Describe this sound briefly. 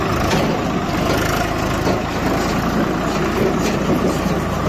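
Swaraj 744 FE tractor's three-cylinder diesel engine running steadily.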